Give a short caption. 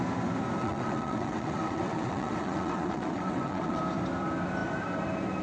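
Container-yard machinery running steadily.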